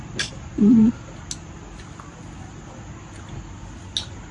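Chopsticks clicking sharply against a small ceramic bowl a few times while eating, with a short, low hummed vocal sound about a second in.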